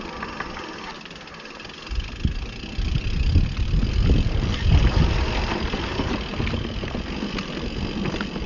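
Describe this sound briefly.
Mountain bike riding over a grass and dirt trail: wind rumble on the microphone, tyre noise and scattered knocks and rattles from the bike over bumps, louder in some stretches than others.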